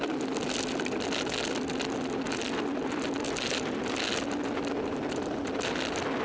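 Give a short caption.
On-board riding noise from a bicycle-mounted camera in city traffic: steady wind and road rumble with a constant low hum and scattered clicks and knocks from the road surface.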